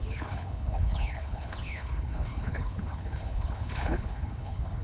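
Outdoor ambience of insects and birds: a high, thin insect buzz pulsing on and off about twice a second, a few short bird calls sliding down in pitch, and a low rumble underneath. There is one sharp click about four seconds in.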